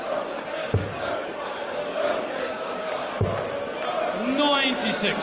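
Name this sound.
dart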